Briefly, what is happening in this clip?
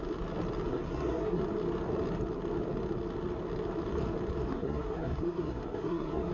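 Steady rush of wind over an action camera's microphone mixed with rolling tyre noise from a track bike moving at race speed on a velodrome.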